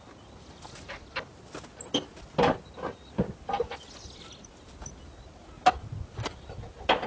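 Irregular light clicks and knocks from someone moving and handling parts around the tractor, a few a second at most. The sharpest click comes about five and a half seconds in, and a quick cluster comes near the end.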